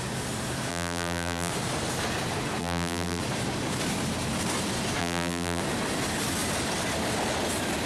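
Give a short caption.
Diesel freight locomotive's multi-note horn blowing in blasts as the train approaches.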